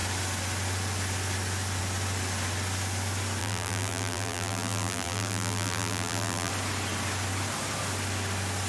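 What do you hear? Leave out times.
Komatsu PC1250 demolition excavator's diesel engine running, a steady deep drone over a constant rush of noise as the machine works its long demolition boom.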